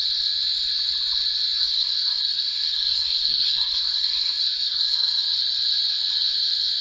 油茶園, 魚池鄉五城村, Nantou County - Birds and Cicada sounds
early morning, Birds and Cicada sounds
Yuchi Township, 華龍巷43號